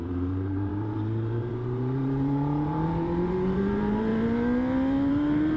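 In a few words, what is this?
motorcycle engine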